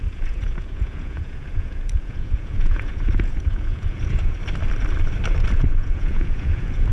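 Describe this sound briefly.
Mountain bike riding fast over a rough, stony gravel track: continuous tyre rumble and crunch with frequent sharp knocks and rattles as the bike hits stones, plus wind buffeting on the microphone.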